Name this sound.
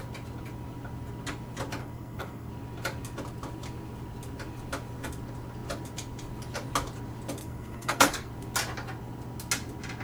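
computer parts handling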